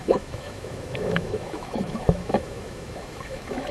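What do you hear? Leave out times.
Muffled underwater sound picked up through an action camera's waterproof housing.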